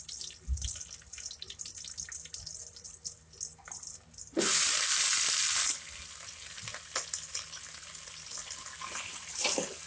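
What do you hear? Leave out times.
Chicken afritada sizzling in a pan while a utensil stirs it, clicking and scraping against the pan many times.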